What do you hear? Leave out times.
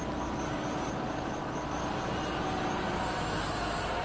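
Hidromek HMK 640 wheel loader's diesel engine running as the machine works.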